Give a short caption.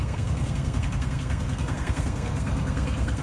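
Steady low rumble of road traffic.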